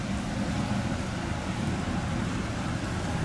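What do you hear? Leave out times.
A tram approaching on wet street-running rails over a steady hiss of wet-road traffic noise.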